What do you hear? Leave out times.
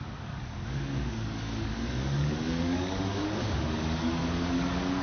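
Steady road traffic noise, cars and heavier vehicles passing on a busy road.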